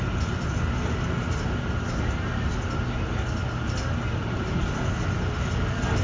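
Steady engine and road rumble of a moving city bus heard from inside its cabin, with a faint steady whine above it.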